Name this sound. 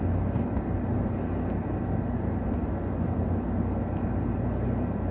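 hum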